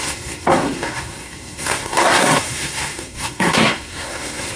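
Bubble wrap crinkling and rustling in several bursts as it is pulled off a baking tray.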